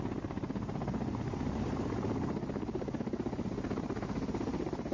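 Ka-52 attack helicopter flying low and close, its coaxial twin rotors beating in a fast, even pulse over the steady turbine noise.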